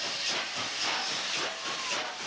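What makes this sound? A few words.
steam locomotive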